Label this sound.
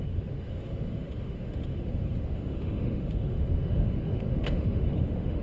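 wind noise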